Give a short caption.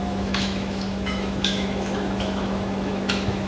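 Scattered light clinks of spoons against plates as people eat, at irregular intervals, over a steady low hum.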